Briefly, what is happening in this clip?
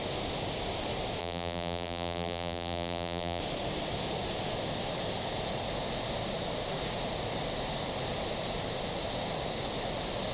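Waterfall plunging through a narrow rock canyon: a loud, steady rush of falling and churning water.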